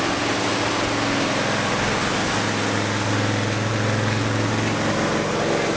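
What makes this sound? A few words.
car engine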